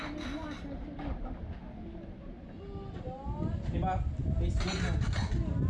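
Indistinct voices in a room, with dishes and cutlery clinking now and then.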